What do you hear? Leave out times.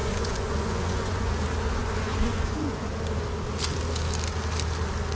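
Honey bees buzzing steadily, a dense colony swarming over a brood frame lifted out of the hive.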